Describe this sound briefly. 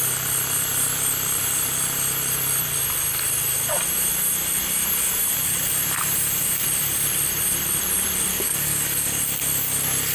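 Insects trilling in a fast, even, high-pitched pulse over a low steady hum, with a few faint clicks.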